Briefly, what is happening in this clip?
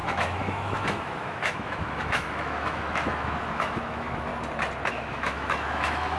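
Stainless-steel passenger cars of a circus train rolling past: a steady low rumble with many sharp wheel clicks on the rails.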